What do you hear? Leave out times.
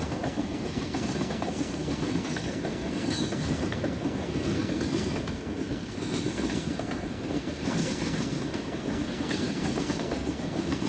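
Freight cars of a passing train (tank cars and covered hoppers) rolling by at close range: a steady rumble with repeated clicking of steel wheels on the track.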